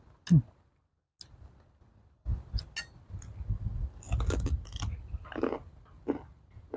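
A metal spoon clinks sharply against a steel plate while scooping, then a run of crunchy bites and chewing of raw papaya shoots and leaves close to the microphone.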